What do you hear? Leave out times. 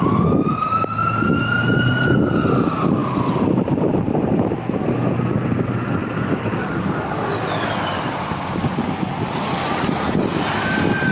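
Fire engine's diesel running.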